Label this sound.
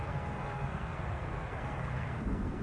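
crow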